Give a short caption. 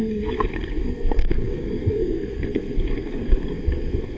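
Underwater sound of a hot-spring pool picked up by a submerged waterproof camera: a muffled low rumble of moving water with gurgling and scattered knocks.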